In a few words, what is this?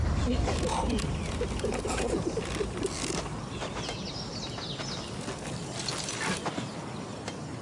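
grunt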